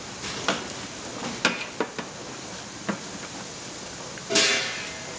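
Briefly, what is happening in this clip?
Stainless-steel kitchenware in a commercial kitchen: scattered sharp metal clanks and knocks as a long steel stirring paddle and bowl meet a large steel cooking kettle of braising pork.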